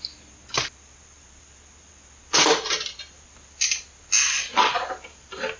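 A two-slice toaster being handled, with a skewer worked at its slots: a series of short clicks and clatters, the loudest about two and a half seconds in.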